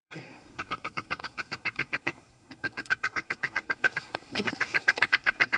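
A duck call blown close by in rapid runs of short quacks, about eight a second, in three runs with brief breaks, to bring in teal.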